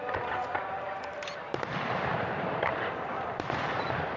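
Aerial fireworks shells bursting: five sharp bangs spaced roughly a second apart, two of them close together in the middle, with a steady background haze between them.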